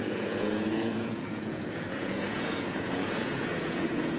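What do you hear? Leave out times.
Police motorcycle engines running together, their pitch rising and falling as they are revved and ridden.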